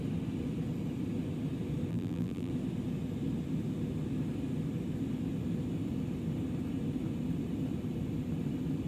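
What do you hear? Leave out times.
Airliner cabin noise: the steady low roar of the engines and airflow heard from inside the cabin, unchanging throughout.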